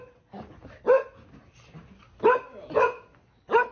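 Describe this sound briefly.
Golden retriever barking, about eight short, loud barks at uneven intervals.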